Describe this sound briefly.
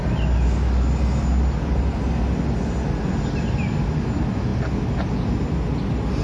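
Steady outdoor background rumble of distant city traffic, with a few faint, short bird chirps.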